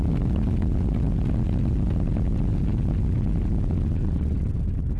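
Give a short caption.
Heavy wind buffeting on a microphone mounted outside a moving Nissan Skyline R33 GT-R, a steady low rush.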